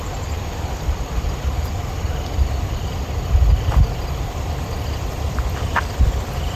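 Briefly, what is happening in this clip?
Wind gusting over the phone's microphone, an uneven low rumble that swells and fades. A faint insect chirps at an even pace behind it.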